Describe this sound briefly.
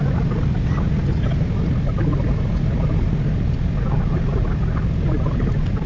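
Airbus A320 cockpit noise while taxiing along the runway: a steady low rumble with faint scattered snatches of sound above it.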